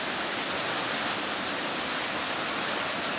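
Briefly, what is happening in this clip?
Flooded river rushing fast over rocks in white-water rapids, a loud, steady rush of water with no let-up.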